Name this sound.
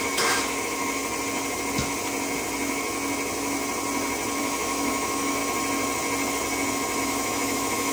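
electric motor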